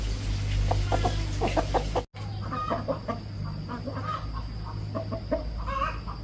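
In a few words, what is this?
chicken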